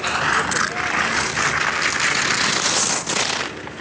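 Downhill race skis hissing and scraping over hard, icy snow at speed, a steady rushing noise with a few brief louder scrapes.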